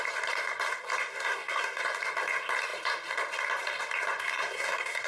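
Audience applauding: many hands clapping in a dense, even patter.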